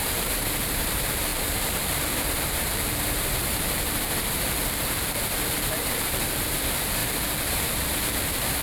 Taipei, Taiwan - Man-made waterfall
Wanhua District, Taipei City, Taiwan, 3 November 2012